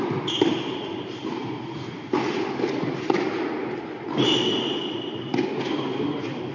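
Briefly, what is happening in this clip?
Tennis practice rally.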